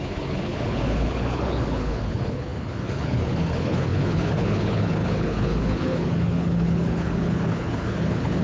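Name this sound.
vehicle engine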